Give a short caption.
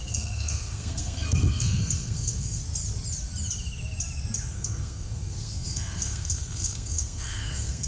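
Tropical forest ambience: birds calling over a steady high insect whine and rapid high-pitched chirping, with a continuous low rumble underneath.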